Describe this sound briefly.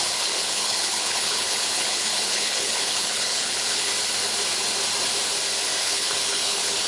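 The electric motors of a FOD Bydgoszcz double-sided parquet tenoner are switched on and spin up.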